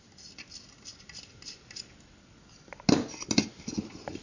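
Small metal parts of a drone frame being handled on a work surface: light clicks and clinks throughout, with a few heavier knocks about three seconds in.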